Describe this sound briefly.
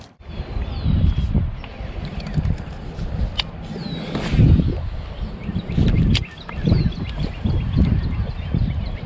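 Gusting wind buffeting a GoPro action camera's microphone, with a couple of sharp clicks and faint high bird chirps now and then.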